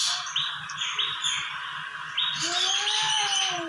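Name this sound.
cat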